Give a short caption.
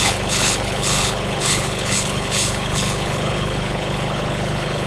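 Petrol rotary lawn mower engine running steadily.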